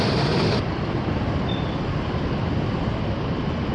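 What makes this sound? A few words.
stream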